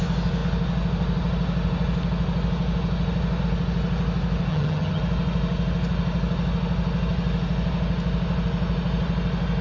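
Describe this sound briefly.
Diesel-electric freight locomotive idling with a steady, evenly pulsing low hum.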